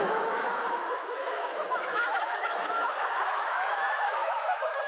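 Audience laughing, many voices at once, starting suddenly and carrying on steadily.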